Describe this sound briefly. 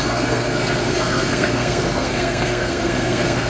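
Marine aquarium's water circulation: steady running, splashing water with a low, even hum.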